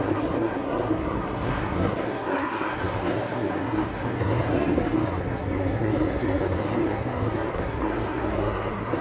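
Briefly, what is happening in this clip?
MotoGP racing motorcycles running on the circuit out of sight, their engine notes climbing and falling in pitch through the gears as they accelerate and brake, several bikes overlapping over a steady drone.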